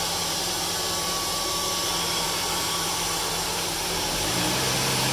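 Neato D7 robot vacuum running, a steady whirring hum of its motors, while it circles in one spot. About four seconds in, the hum drops lower in pitch and gets a little louder.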